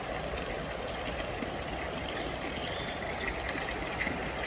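A steady, even rushing noise with no distinct events, fainter higher sounds coming in over it in the second half.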